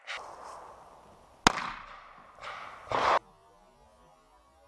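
A single sharp gunshot about one and a half seconds in: a scoped rifle firing a .22 pellet propelled by a low-power nail-gun blank at point-blank range into a ballistic gelatin block. A shorter, duller burst of noise follows about a second and a half later.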